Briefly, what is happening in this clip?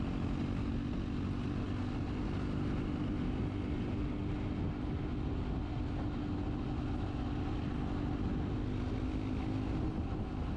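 Royal Enfield Hunter 350's single-cylinder engine, heard from on board while riding at a fairly steady speed, the engine note drifting only slightly.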